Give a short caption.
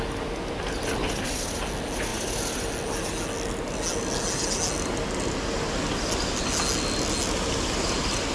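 Pond paddlewheel aerators running: a steady mechanical drone with a faint hum, over water being churned and splashed.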